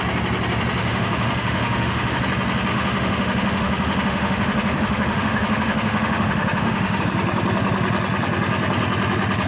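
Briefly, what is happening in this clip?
Two-wheel hand tractor's single-cylinder diesel engine running steadily under load while it puddles a flooded rice paddy.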